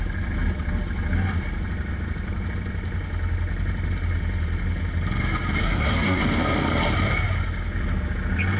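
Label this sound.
ATV engine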